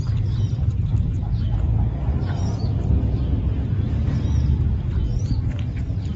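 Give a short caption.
Baby otter chewing and crunching raw catfish, with faint clicks.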